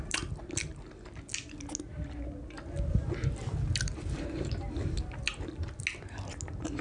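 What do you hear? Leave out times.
Close-miked chewing and wet mouth sounds of someone eating amala with ewedu and gbegiri soup: many sharp, wet clicks and smacks over a low churning.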